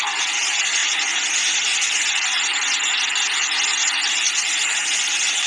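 Steady machine noise of a garment factory floor: industrial sewing machines running, with a dense, rapid ticking over a steady hum.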